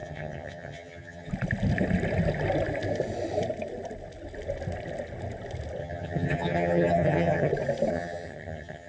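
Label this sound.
water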